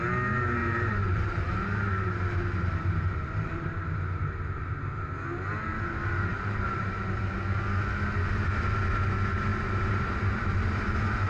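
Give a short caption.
Snowmobile engine running under way, its pitch rising and falling as the throttle is opened and eased off.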